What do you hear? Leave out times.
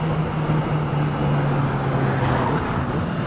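Sport motorcycle engine cruising at a steady pitch under heavy wind noise on a helmet-mounted microphone.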